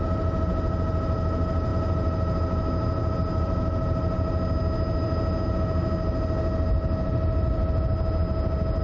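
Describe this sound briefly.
Steady engine noise of the aircraft filming from above: a low rumble under a constant high whine.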